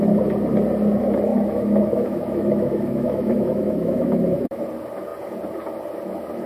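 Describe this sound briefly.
Motor hum heard underwater, most likely from a boat's engine, a steady drone with several pitched layers.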